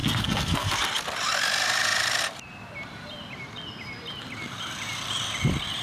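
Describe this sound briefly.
Sharper Image X Bull Racer toy RC car's small electric motor and gears whirring, with its knobby tyres crackling over the ground.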